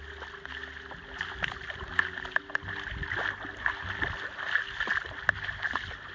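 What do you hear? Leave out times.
Heavy rain pelting a flooded street, a steady splashing hiss full of sharp individual drop hits, over a low rumble and a faint steady hum.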